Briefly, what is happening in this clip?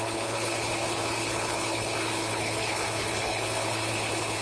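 Backpack two-stroke mist-blower engine running steadily at high speed, blowing fish feed out through a long plastic pipe.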